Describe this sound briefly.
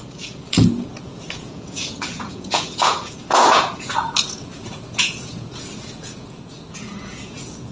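Scattered clicks, taps and light clatter of broken plastic CD pieces being picked up and set down on fabric and a tabletop.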